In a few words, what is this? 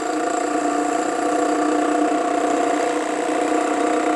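jackhammer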